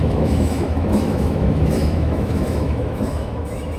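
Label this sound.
train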